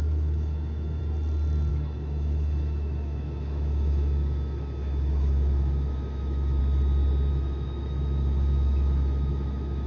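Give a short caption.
Passenger airliner cabin noise during the climb after takeoff: a loud, steady low drone that swells and fades in slow waves, with a faint thin whine above it.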